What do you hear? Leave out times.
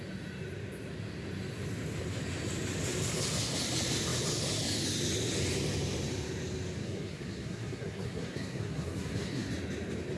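Freight train of covered hopper cars rolling past close by: a steady rumble of steel wheels on the rails with clickety-clack over the joints.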